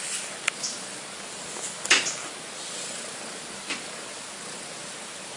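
Steady hiss of a small camera's microphone in a quiet room, broken by a few short, sharp clicks, the loudest about two seconds in.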